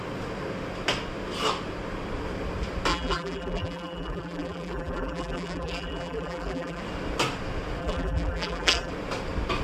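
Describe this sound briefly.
A metal spoon clinking and scraping against a steel bowl while stirring a crumbly churma mixture: about a dozen irregular, ringing clinks. A fan's steady hum runs underneath.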